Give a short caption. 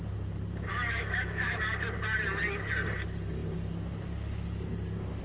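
Polaris RZR Turbo side-by-side's turbocharged twin-cylinder engine running steadily at trail speed, heard from the driver's seat.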